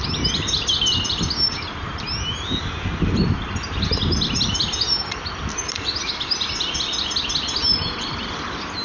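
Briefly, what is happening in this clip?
Songbirds singing around a pond.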